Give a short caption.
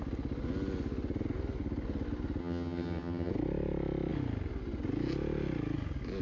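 Dirt bike engine being ridden along a rough bush trail.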